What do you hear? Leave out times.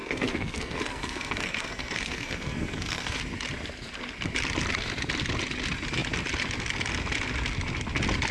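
Mountain bike riding along a dirt trail: steady rumble of tyres and wind on the microphone, with occasional clattering knocks from the bike over rough ground.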